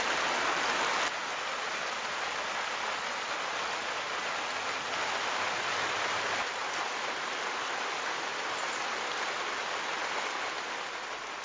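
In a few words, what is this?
rain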